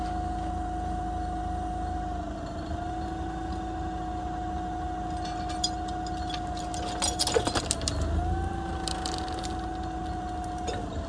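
Yale forklift engine running with a steady hum, its note dipping and recovering a few times as the hydraulics lift the mast to pull a chained fence post. A cluster of sharp rattling knocks comes about seven and a half seconds in.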